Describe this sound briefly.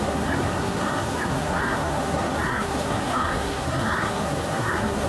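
Osprey calling: a series of about six short whistled chirps, evenly spaced, over a steady background hiss.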